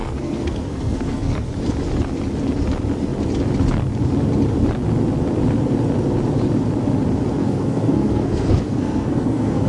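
Steady low rumble of a moving police car's engine and tyres, heard from inside the cabin, with a faint steady hum running under it.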